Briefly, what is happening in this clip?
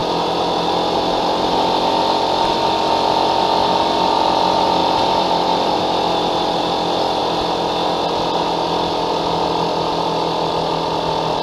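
Fantic dirt bike's engine running at a steady pace while the bike is ridden.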